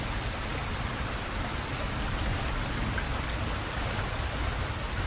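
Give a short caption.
Steady outdoor noise: a dense, even hiss over a low rumble that continues without a break.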